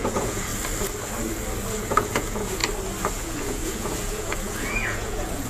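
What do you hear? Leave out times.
Curry masala with yogurt simmering in a non-stick pan: a steady hiss with scattered sharp pops and clicks.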